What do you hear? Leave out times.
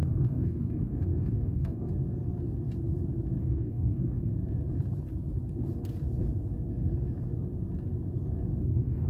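Car driving slowly, heard from inside the cabin: a steady low rumble of engine and road noise, with a few faint clicks.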